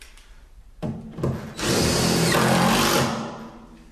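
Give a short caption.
Cordless drill driving a screw into an aluminium rail of a truck box body.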